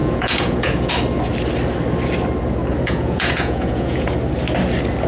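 A 6 mm hex key clinking on the steel clamp bolts of a motorcycle's upside-down front fork as the bolts are loosened: a handful of short, sharp metallic clicks spread out with pauses between them.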